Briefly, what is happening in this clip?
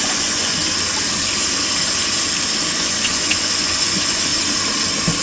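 Kitchen tap running in a steady stream.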